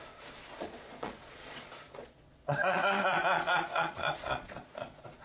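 Soft rustling as the nylon sleeping bag is handled. About three seconds in, a man breaks into a loud, gleeful laugh in quick pulses that lasts about a second and a half, then trails off.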